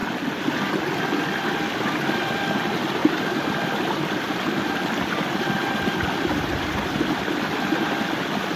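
Small waterfall splashing down over rocks into a pool: a steady rushing of water, a little loud.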